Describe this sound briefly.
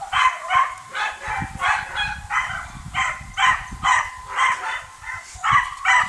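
Puppies yipping and whining in short, rapid calls.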